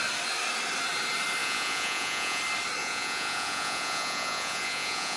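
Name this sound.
hair dryer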